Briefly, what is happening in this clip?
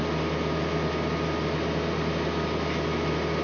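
An engine running steadily at constant speed: a continuous drone with a thin steady whine above it.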